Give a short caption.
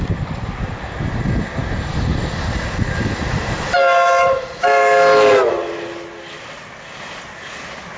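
Two-tone horn of a Class 82 driving van trailer sounded in two short blasts as the train runs through.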